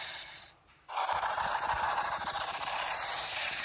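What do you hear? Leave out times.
Engine running steadily with a high whine.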